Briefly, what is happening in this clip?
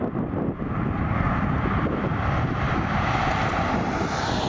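Boeing 737-700's twin CFM56-7B turbofan engines at takeoff thrust during the takeoff roll: a steady, loud jet rumble with a hiss above it.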